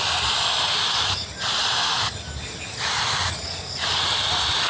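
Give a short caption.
Hand-pump pressure sprayer spraying insecticide from its nozzle in four separate bursts.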